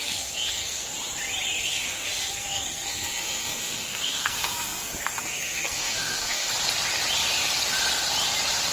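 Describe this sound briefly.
Birds chirping again and again over a steady high insect drone, with an occasional sharp click of a knife on a wooden cutting board.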